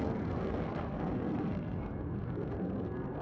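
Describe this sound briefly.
Jet noise from a JASDF F-15 Eagle's twin Pratt & Whitney F100 turbofans climbing away after an afterburner takeoff. It starts loud and crackling.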